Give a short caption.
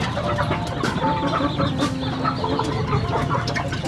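Chickens clucking, many short calls overlapping.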